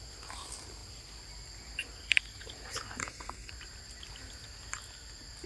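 Soft wet clicks and smacks of a baby macaque eating ripe mango, the loudest pair about two seconds in, over a steady high chirring of insects.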